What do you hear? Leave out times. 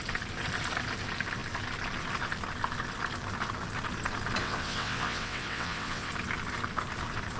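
Panko-breaded chicken breast pieces deep-frying in hot oil in a pan: a steady sizzle full of small crackling pops.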